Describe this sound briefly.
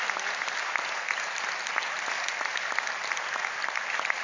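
Concert audience applauding steadily, many hands clapping.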